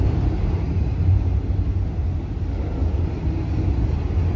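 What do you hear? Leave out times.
Steady low vehicle rumble.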